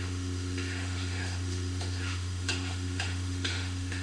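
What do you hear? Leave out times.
Minced garlic sizzling in hot ghee in a wok.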